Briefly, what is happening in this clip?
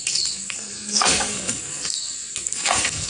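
A bamboo pole striking tree branches in about seven irregular knocks, with the leaves rustling after each.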